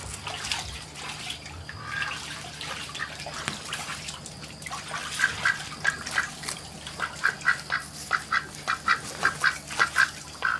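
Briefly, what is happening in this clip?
Domestic ducks quacking.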